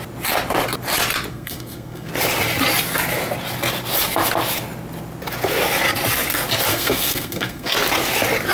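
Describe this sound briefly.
Product packaging being opened by hand: paper and plastic rustling, with scattered clicks and knocks as the box and its contents are handled.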